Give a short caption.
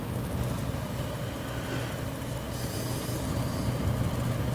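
Noctua NH-D9L CPU cooler's 92 mm fan running at 50% speed, a steady, quiet whir and hum that is barely audible.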